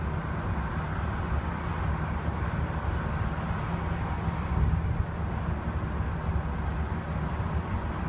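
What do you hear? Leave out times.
Wright StreetDeck double-decker bus cruising at motorway speed, heard from inside on the upper deck: a steady low engine drone and road rumble, with a faint steady high whine above it.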